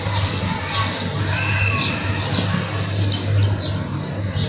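Soft splashes as handfuls of soaked basmati rice are dropped into a pot of hot water, then faint high chirps of small birds in the background over a low steady hum.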